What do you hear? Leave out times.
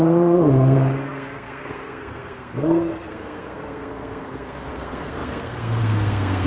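Nissan GT-R's twin-turbo V6 accelerating hard past.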